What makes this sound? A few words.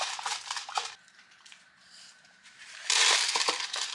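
dog eating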